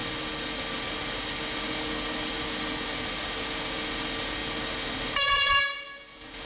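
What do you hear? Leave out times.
A 2001 Mercedes-Benz CLK320's 3.2-litre V6 idling steadily.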